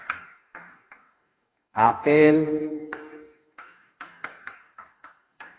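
Chalk tapping and scratching on a blackboard as words are written: a quick run of short, sharp strokes about half a second in and again over the last two seconds. In between, a man's voice briefly holds a single drawn-out sound.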